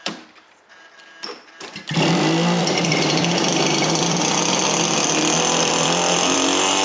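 Small two-stroke gasoline engine of an RC model plane catching about two seconds in after a few sharp clicks, then running steadily at idle with the carburettor throttled down to about 20%. Its pitch steps up a little near the end.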